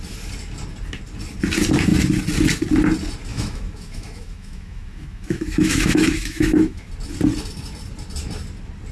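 A degu's feet and claws scrabbling in sand inside a plastic sand bath, in two short bursts of scratchy clicking, about one and a half seconds in and again about five and a half seconds in.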